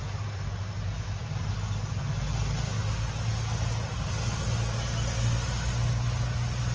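A motor engine running steadily nearby: a low, even hum with a hiss above it, growing slightly louder partway through.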